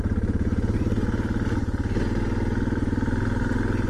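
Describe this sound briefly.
Suzuki DR650's single-cylinder engine running steadily while the motorcycle is ridden.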